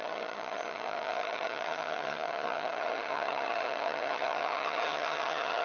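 Road and engine noise from a moving car: a steady rushing hum that grows gradually louder.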